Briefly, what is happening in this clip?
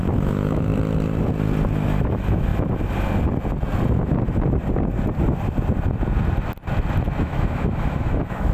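Motorcycle engine running while cruising at about 40 km/h, with wind rushing over the microphone.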